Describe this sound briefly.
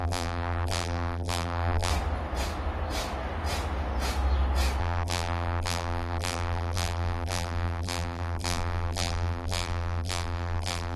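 A person's forced nasal exhalations, each pushed out by a small pulse of the abdomen, in a Kundalini yoga breathing exercise.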